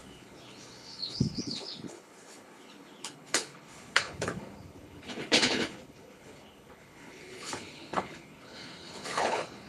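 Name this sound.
bird, footsteps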